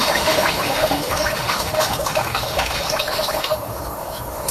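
Water running from a kitchen tap into the sink during dishwashing, with small clinks and knocks of dishes. The running water drops away about three and a half seconds in.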